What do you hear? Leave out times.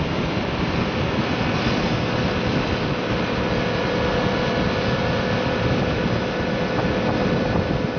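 2022 Yamaha MT-07's parallel-twin engine running while riding at a steady speed, its pitch holding level for most of the stretch, with a constant rush of wind noise underneath.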